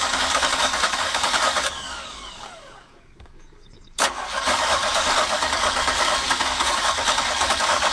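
A boat's engine being cranked over by its starter without catching, twice. The first crank is let go about one and a half seconds in and the engine spins down with falling whines. A sharp click comes just after three and a half seconds in, then a second crank that cuts off near the end. It is a restart attempt after the engine died at idle.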